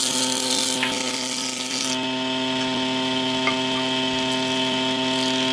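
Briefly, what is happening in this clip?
Thickness planer running as a wooden batten feeds through its cutterhead.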